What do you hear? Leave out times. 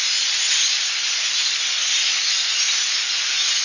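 A huge migrating flock of small birds calling all at once overhead, massed into a steady high-pitched chatter that sounds almost like a hiss.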